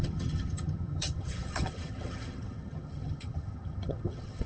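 Handling noise from a bipod-mounted rifle being lowered and repositioned on a shooting bench: a few sharp clicks and knocks, the loudest a little over a second in, over a steady low rumble.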